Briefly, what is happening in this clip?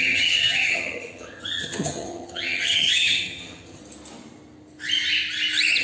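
Cockatiels in a cage calling again and again: short, high screechy calls that come in quick runs of two or three, with brief pauses between.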